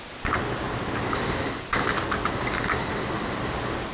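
A few faint computer keyboard keystrokes: one about half a second in, a sharper one near two seconds, and a small cluster of taps just before three seconds.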